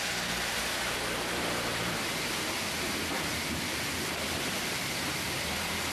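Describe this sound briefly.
Sawmill machinery running: an industrial band saw cutting lengthwise through a log, over a steady hum of motors.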